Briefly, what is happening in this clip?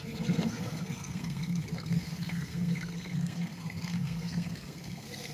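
A pressure washer's engine runs steadily.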